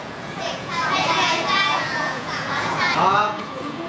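A class of young schoolchildren's voices, several children speaking at once in a classroom.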